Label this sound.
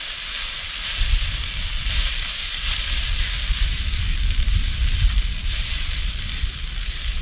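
frying food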